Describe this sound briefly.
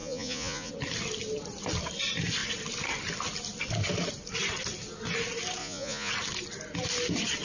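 Raw chicken pieces squelching as a bare hand kneads them with chilli masala in a plastic bowl.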